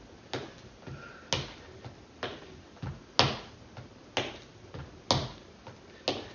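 Sneaker heel taps and steps on a wooden floor during a side heel-tap exercise: sharp light taps about once a second, with fainter steps between them.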